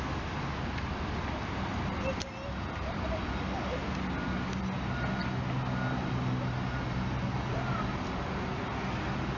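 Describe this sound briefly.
Steady city street traffic noise.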